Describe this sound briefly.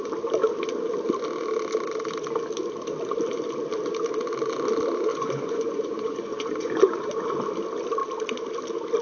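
Underwater water noise picked up by a snorkeler's action camera: a steady, muffled drone with irregular bubbling and small knocks.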